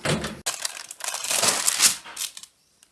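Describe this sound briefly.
Kitchen handling sounds around a cake pan and cake ring.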